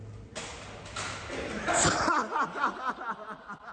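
A sudden loud, noisy outburst starts about half a second in and peaks around two seconds, then breaks into men laughing hard in short, repeated bursts.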